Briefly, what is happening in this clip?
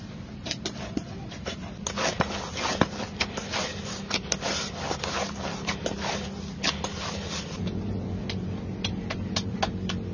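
Hands kneading and shaping bread dough.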